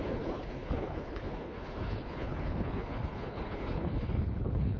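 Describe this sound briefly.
Wind buffeting a helmet-mounted camera's microphone, mixed with the rumble of a gravity drift trike's wheels rolling fast on asphalt.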